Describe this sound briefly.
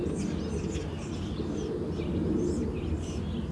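Several birds chirping and calling, many short high notes scattered throughout, over a steady low rumble of background noise.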